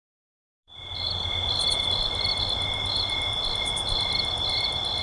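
Crickets chirping: a steady high trill with pulsing chirps over it, fading in about half a second in and then holding level.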